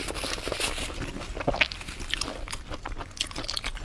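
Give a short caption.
Close-miked eating: crunchy bites and chewing of spicy skewered food, green chili peppers among it. The crunches are short and irregular.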